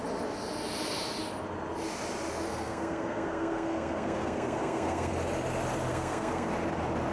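Street traffic heard from a moving electric bike: an even rush of wind and road noise with a steady hum. A low engine rumble grows louder in the second half as a double-decker bus passes.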